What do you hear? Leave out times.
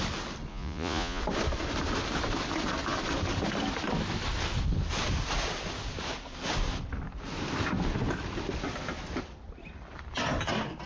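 Rummaging through rubbish in a plastic wheelie bin: plastic bags and wrappers crackling and rustling, with irregular knocks and thuds against the bin.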